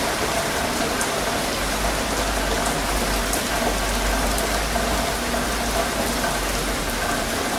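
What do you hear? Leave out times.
Steady rain falling, with scattered drops ticking on window glass.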